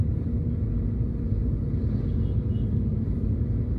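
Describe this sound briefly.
Steady low rumble of a car, picked up by a dashcam inside the vehicle, with a few faint short high chirps.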